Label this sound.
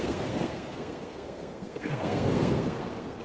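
ocean surf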